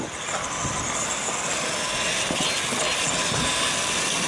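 Radio-controlled monster truck running on a dirt track, its motor and tyres heard as a steady noisy run. There are a few short knocks: two near the start and a few more about two and a half to three and a half seconds in.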